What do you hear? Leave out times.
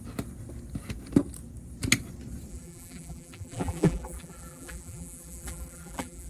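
Irregular plastic clicks, taps and knocks as a TrackMaster toy train's plastic chassis, wheels and white motor unit are handled and fitted together on a table.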